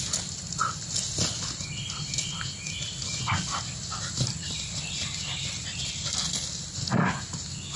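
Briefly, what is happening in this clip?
Two dogs at play in grass.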